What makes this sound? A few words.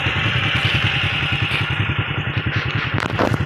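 engine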